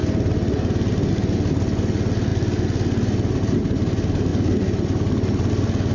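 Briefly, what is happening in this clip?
Kohler K241 10 hp single-cylinder engine of a 1972 Gravely Commercial 10A running steadily under load while its snowblower attachment throws snow, with a steady whine over the engine note.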